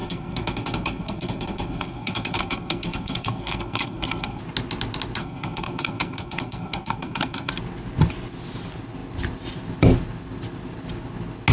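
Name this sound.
mouse click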